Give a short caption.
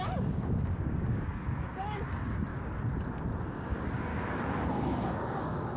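A child's small bike with training wheels rolling along a concrete sidewalk, heard as a steady rumbling noise.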